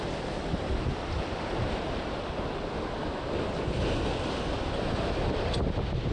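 Waves washing and breaking against the jetty rocks, with wind buffeting the microphone.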